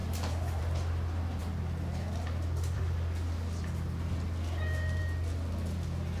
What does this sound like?
Sound mixed for the podcast Made Up Talk show.